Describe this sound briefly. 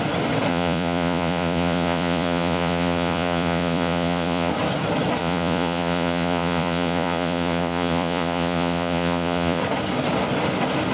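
Aveling and Porter steam road roller under way on a tarmac lane: a steady, loud rumble and clatter of its iron rolls and engine, heard from a wagon it tows close behind.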